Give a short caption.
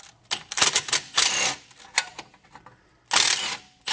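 Cordless ratchet spinning a bolt out of the rear suspension in a series of short runs.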